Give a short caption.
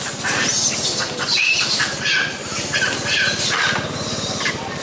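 A troop of long-tailed macaques squealing, with many short, high squeaks and chirps overlapping throughout, mixed with scattered sharp clicks and rustles.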